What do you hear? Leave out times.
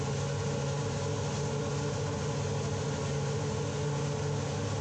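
Ferrari F1-2000's 3.0-litre V10 Formula One engine running at a steady idle while warming up in the garage.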